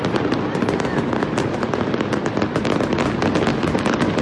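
A dense, unbroken barrage of fireworks: many rapid, overlapping cracks and bangs with no pause between them.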